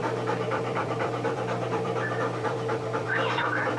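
A dog panting steadily in an even rhythm, over a constant low hum.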